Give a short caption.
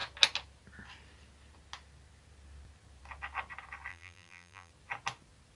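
Light metal clicks and taps as drill bits are pushed into the pivot holes of flat metal knife templates and the pieces are handled on a work mat.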